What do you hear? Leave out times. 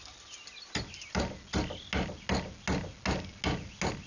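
Side axe hewing a wooden scythe-snath grip.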